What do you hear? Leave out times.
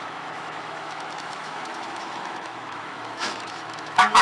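A fire truck's siren winding down.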